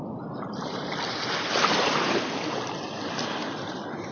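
River water rushing and lapping, swelling louder for a second or so near the middle.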